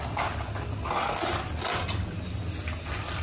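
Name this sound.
frying tempering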